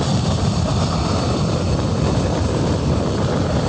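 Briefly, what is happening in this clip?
Steady rumble of a moving passenger train heard from on board: wheels running on the rails and rushing air.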